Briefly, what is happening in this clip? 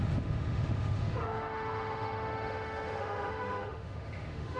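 Norfolk Southern diesel freight locomotive passing close by with its engine running.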